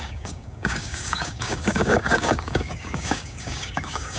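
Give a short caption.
Hard plastic seat side trim cover being handled and pushed into place around the seat belt buckle mount: scattered light clicks and knocks of plastic against plastic and metal.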